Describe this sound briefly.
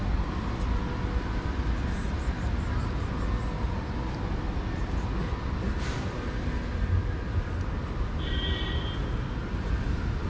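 Steady low rumble of street traffic.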